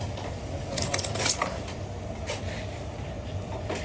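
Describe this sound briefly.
A long-handled metal shovel scraping and clanking against a brick furnace floor while scooping out hot sand.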